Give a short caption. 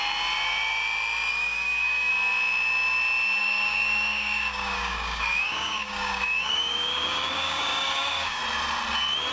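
Onboard sound of an Arrma Typhon 6S electric RC buggy at speed: a high whine from its brushless motor and gears.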